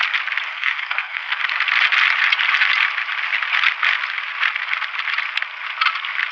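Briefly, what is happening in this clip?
Downhill mountain bike rattling as it rolls fast over a rough, rutted dirt trail, with many sharp clicks and knocks.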